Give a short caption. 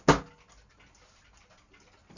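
Hard plastic knocks and clacks as the smoked plastic dust cover of an RFT Ziphona Rubin 523 record player is handled and set down over the deck. Several light knocks come first.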